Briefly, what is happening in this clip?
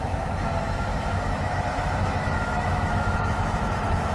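Heavy truck engine running steadily under load, its pitch drifting slowly up and down, as the truck wades through deep water.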